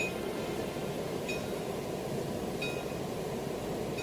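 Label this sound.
outro audio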